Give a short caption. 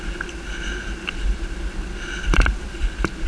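Bike rolling fast over a forest dirt trail while pulled by a dog.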